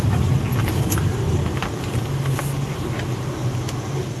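Low, steady rumble of a car driving, heard from inside the cabin, gradually getting quieter.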